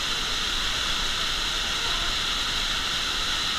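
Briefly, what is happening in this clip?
Steady rushing of a river and waterfalls in a rock canyon, with a few dull knocks.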